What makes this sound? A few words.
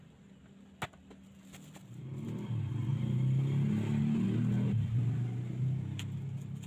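vehicle engine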